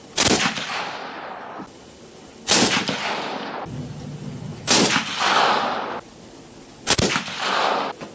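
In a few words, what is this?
rifle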